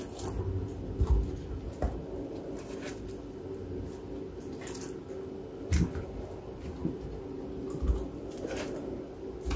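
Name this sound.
raw fish handling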